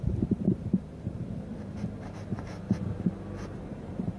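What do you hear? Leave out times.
Paintbrush working oil paint on a stretched canvas.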